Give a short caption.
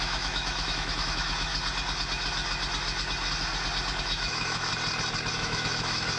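Neuson BS60Y trench rammer's two-stroke single-cylinder engine running steadily on its freshly rebuilt Bing 33 carburettor.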